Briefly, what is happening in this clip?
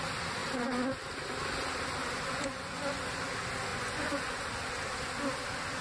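A large swarm of honeybees buzzing around and over an open hive box as a steady, dense hum. Now and then a louder buzz briefly rises and falls in pitch, several times in all.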